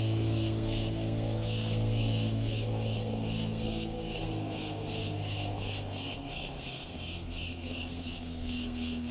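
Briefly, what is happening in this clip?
Cicadas chirring in a loud, rapidly pulsing chorus.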